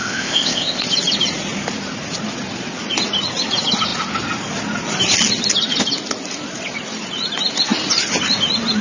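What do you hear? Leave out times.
Birds chirping now and then outdoors, over rustling and handling noise from herbs being gathered among garden plants.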